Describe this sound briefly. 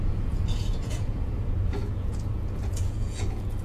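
A steel spatula clinking and scraping against a glass dish while spreading and pressing soft halwa level, a scattered series of light clinks over a steady low hum.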